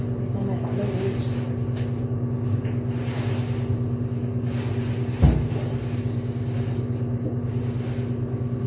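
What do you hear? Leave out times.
Steady electrical hum of laundromat washers and dryers.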